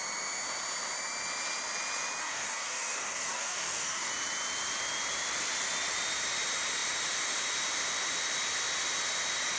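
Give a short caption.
Small 50 mm model jet turbine running: a high whine over a steady rushing hiss.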